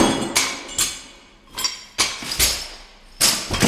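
Sampled heavyweight shakers made from bags of hard objects being shaken, giving a rhythm of about eight clattering, clinking shakes. They often come in pairs about half a second apart, and each dies away quickly.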